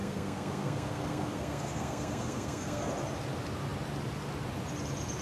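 Steady outdoor boat ambience with a low hum underneath. Twice, from about one and a half seconds in and again near the end, comes a faint high whir, fitting a spinning reel retrieving line.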